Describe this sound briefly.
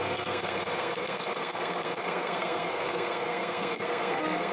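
Eggplant, minced pork and chilli sizzling and bubbling in a pot, a steady crackling hiss with scattered small clicks as a wooden spatula stirs the dish.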